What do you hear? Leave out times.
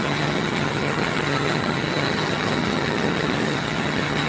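Container freight wagons rolling past with a continuous rumble and a thin, steady high wheel squeal.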